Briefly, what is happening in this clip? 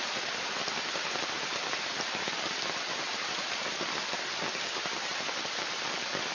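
Heavy rain pouring steadily, an even unbroken hiss, with a steady high-pitched note running through it.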